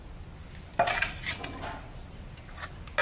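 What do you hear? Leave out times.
Steel spoon scraping and clinking against a metal pot while scooping curry.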